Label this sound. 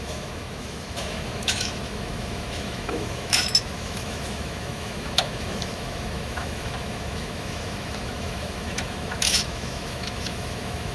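power tool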